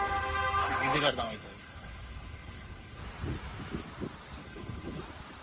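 A single horn toot, held steady on one note for about a second and falling in pitch as it dies away.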